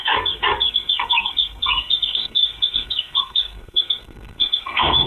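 Timbrado canary giving a quick run of short chirps and clicking notes, thinning out near the middle, with a louder burst of notes about five seconds in.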